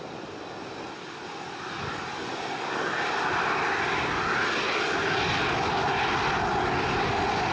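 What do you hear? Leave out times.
Boeing 737-500's twin CFM56-3 turbofan engines running at taxi power, a steady jet whine over a broad rush.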